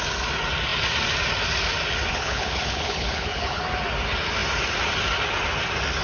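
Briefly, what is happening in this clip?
Steady rushing noise from a Bucyrus-Erie 50-B steam shovel's firebox and stack under a hard draft, the stack throwing sparks, rising and falling gently with no clear exhaust beat.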